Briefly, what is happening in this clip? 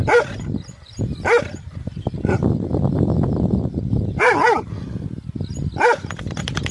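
A large dog barking: about eight deep, single barks at uneven intervals, with a steady low rumbling noise between them.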